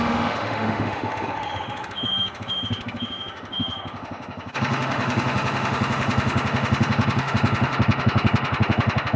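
Small gasoline generator engine running. After about a second it slackens and quietens, and five short high beeps sound about half a second apart. About four and a half seconds in it suddenly comes back louder and runs on with a steady pulsing beat.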